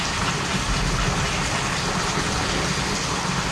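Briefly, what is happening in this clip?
Heavy rain pouring steadily during a thunderstorm, as a continuous hiss.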